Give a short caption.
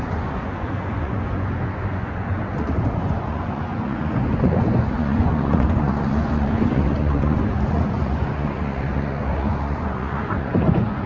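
Road traffic passing over a railroad crossing: car and pickup engines and tyres rise and fade one after another, with a few short thumps.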